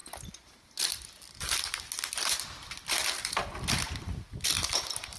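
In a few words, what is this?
footsteps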